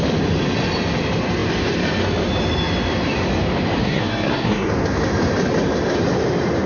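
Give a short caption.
Freight cars of a passing manifest train rolling by close at hand: a loud, steady rumble and rattle of steel wheels on rail, with a few faint high squeals from the wheels.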